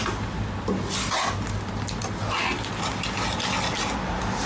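A spoon scraping and stirring thick nam prik pao chili paste around a nonstick frying pan, in separate rasping strokes about once a second.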